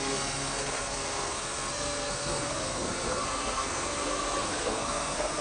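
Gaui Hurricane 200 small electric radio-controlled helicopters in flight: a steady whirring whine of their motors and spinning rotor blades.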